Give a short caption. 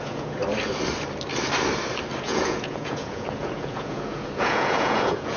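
People slurping and chewing instant ramen noodles: several short noisy slurps and sniffs between quieter chewing.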